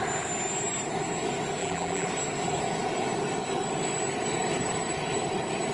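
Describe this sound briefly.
Two Kingtech K210 gas turbine engines of a giant-scale RC F-14 running on the ground.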